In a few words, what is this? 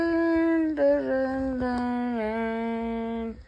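child humming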